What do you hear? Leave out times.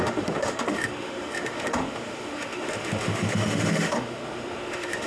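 Juki sewing machine stitching in short runs, tacking extra stitches to reinforce a mask's elastic.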